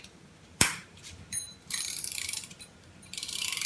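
Scissors snipping jute twine with one sharp click about a second in, then a brief metallic ring as the steel scissors are set down on the wooden table. Two short bursts of fast rattling follow, each about half a second long.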